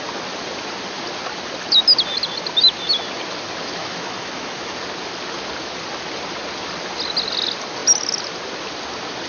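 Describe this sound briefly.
Rushing river water tumbling over a small waterfall, a steady wash of sound.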